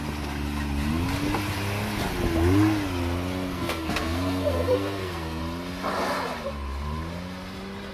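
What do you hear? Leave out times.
Side-by-side UTV engines working under load while crawling up slickrock ledges. First comes a fairly steady run with slowly rising pitch.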